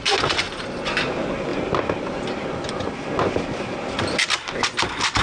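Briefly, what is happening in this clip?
Hard candy pieces and the metal candy chopper clicking and clattering as the cut candy is worked out of the chopper's grooves, in quick clusters of sharp clacks.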